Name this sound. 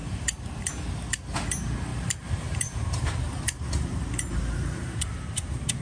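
lighter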